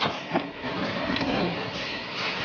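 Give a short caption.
Loud, steady mechanical din of sheet-metal stamping presses running, broken by several sharp metal knocks.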